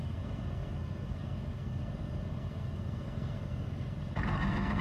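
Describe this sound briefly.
Tuned Mercedes-AMG GT S twin-turbo V8 idling steadily through an aftermarket Per4mance exhaust.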